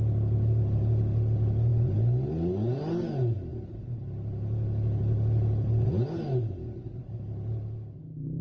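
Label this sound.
motorcycle exhaust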